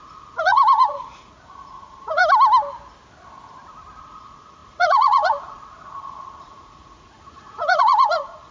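Common loon giving four short tremolo calls, each a quick quavering laugh, spaced two to three seconds apart over a faint steady tone.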